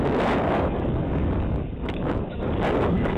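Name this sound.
wind noise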